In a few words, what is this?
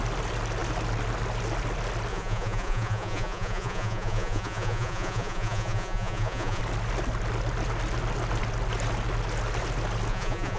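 boat engine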